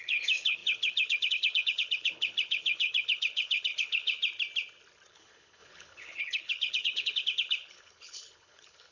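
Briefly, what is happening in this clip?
Kapas tembak bird singing rapid, rattling trills.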